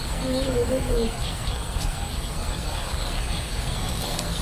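Outdoor ambience: small birds chirping repeatedly over a low rumble of wind on the microphone. A brief wavering hum comes about half a second in.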